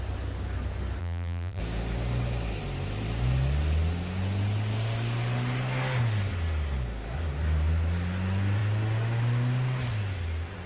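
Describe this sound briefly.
Turbocharged Honda B-series four-cylinder in a Civic on chassis-dyno rollers, revved up and back down several times.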